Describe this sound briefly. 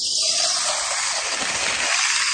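Lego Technic tracked bulldozer driving through snow, its plastic tracks and blade crunching the snow in a steady noisy crackle.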